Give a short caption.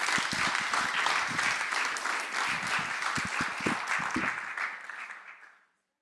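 Audience applauding, many hands clapping together.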